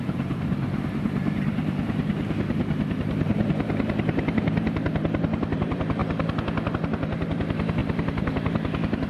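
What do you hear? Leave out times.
Bell 205A-1 helicopter running steadily: the rapid, even beat of its two-bladed main rotor over the steady drone of its turbine engine.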